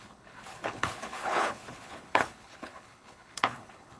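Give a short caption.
A machete working a dry palm frond against a wooden block: rasping, tearing strokes as the fibrous frond is split and stripped.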